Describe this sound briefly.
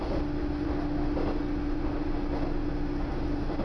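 Koumi Line diesel railcar (KiHa 110 series) running along the line, heard from inside the car: a steady engine drone under the rumble of the wheels, with irregular clicks from the wheels passing over rail joints.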